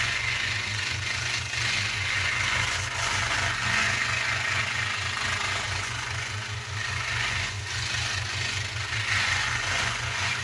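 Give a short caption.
Angle grinder with a sanding disc running continuously, the disc rasping against cured spray-foam insulation on a ceiling as it is sanded smooth.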